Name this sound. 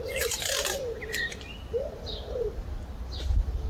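masking tape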